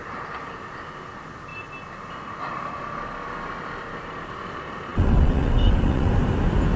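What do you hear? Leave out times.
Fairly quiet city traffic noise heard from a riding scooter.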